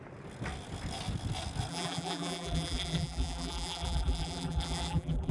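Wind buffeting the microphone over the rush of water past a sailing yacht's hull under way in rough sea, with a steady high whine running through it.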